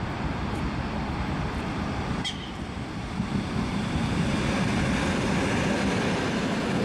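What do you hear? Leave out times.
ER2 electric multiple unit passing close by, its wheels running on the rails with a rush that grows louder as the carriages go past.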